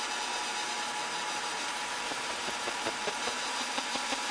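Fibre laser engraving text into mild steel: a steady hiss and buzz with a constant high hum. From about three seconds in, quick ticks come several times a second.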